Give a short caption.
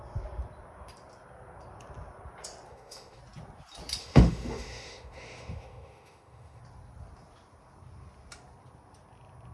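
Intermittent light metallic clicks and taps of parts and tools being worked on a dirt bike's handlebar while a throttle assembly is fitted.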